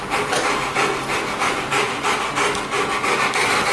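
A brush scrubbing a Rottweiler's wet, shampooed coat in rapid rasping strokes, about four a second, with the dog panting.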